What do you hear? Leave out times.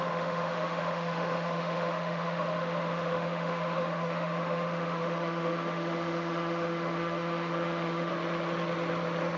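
Handheld stick blender running steadily in a crock pot of liquid-soap batter, giving a constant motor whine as it mixes the coconut and olive oils with the lye solution.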